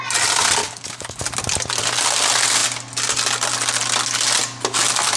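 Parchment paper crinkling and rustling as hands pull it open, with many small crackles.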